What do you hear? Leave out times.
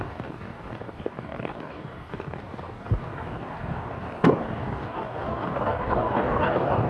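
Action sound from a crackly early-1930s film soundtrack: an early open motor car running fast over rough ground, with several sharp cracks like gunshots.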